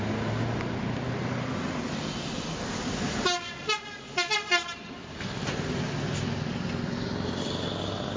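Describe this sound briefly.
Scania R580 V8 and DAF CF tractor-trailers roaring past under extra throttle, their diesel engines working hard.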